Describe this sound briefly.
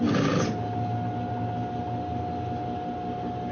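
Sewing machine stitching in two short runs.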